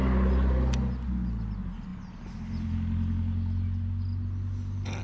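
A motor vehicle engine runs with a steady low hum. It eases off about two seconds in and then picks up again at a different pitch. A sharp click comes about a second in, and a short hiss near the end.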